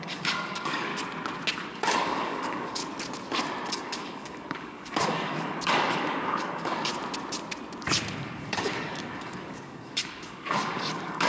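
Tennis rally on an indoor hard court: sharp racket strikes and ball bounces every one to three seconds, each ringing out in the long echo of the big hall.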